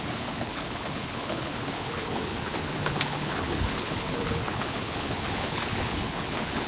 Soft Rain Ambience edlarez vsnr
ambience, rain, raining, soft, weather